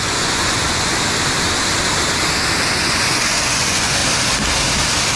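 Waterfall rushing steadily into a gorge pool, a loud, even roar of falling water.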